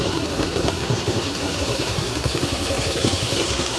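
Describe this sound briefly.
Small motorcycle engines running steadily while riding, with wind noise on the microphone.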